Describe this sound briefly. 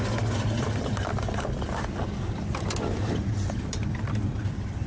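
A car engine running steadily at low speed, with a few sharp clicks and knocks on top.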